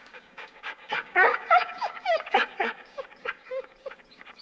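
A dog whining and yipping in a quick series of short, high calls, many of them sliding down in pitch, the loudest about one and a half seconds in.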